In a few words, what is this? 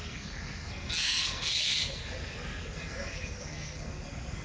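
animal call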